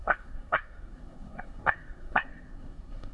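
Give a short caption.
Turkey yelping: scattered single and paired yelps.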